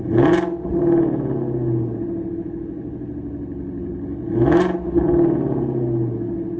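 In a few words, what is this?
car engine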